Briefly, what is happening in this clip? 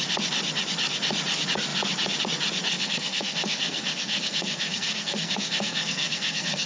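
Fire plow: a wooden stick rubbed rapidly back and forth along a groove in a dry wooden base, a fast rhythmic scraping rasp with occasional sharp clicks.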